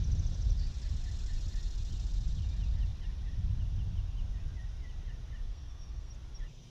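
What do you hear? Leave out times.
Low, unsteady rumble of wind buffeting the microphone, swelling and easing throughout.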